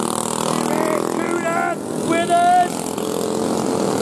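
Racing go-kart engines running at speed as karts pass on the track, a steady engine tone that is strongest in the first second and a half.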